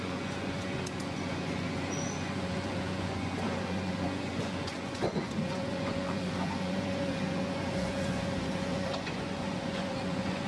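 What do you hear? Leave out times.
Forestry forwarder's diesel engine running steadily under load.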